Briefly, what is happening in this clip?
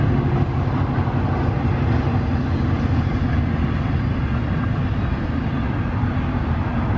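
Double-stack container cars of a BNSF intermodal freight train rolling across a bridge.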